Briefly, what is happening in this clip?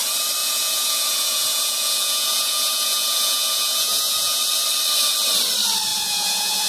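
Power drill with a step bit boring out a hole in a plexiglass sheet, run fast enough to heat the plastic. After a few short starts.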